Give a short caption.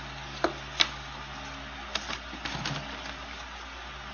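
A steady low hum runs throughout.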